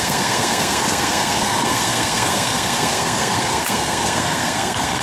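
Steady faint outdoor hiss with one sharp click about three and a half seconds in: a golf club striking against the ball or turf.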